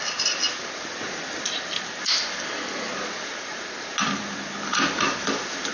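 Light, scattered clicks and taps of a screwdriver and small metal scope-ring screws being handled. The sharpest click comes a little over one and a half seconds in, and a few quicker ones come near the end.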